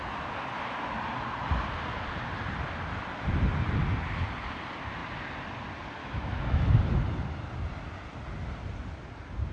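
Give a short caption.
Boeing 777-300ER's two GE90-115B turbofans running at taxi power, a steady jet whine and hiss as the airliner rolls past. Several low rumbling gusts of wind buffet the microphone.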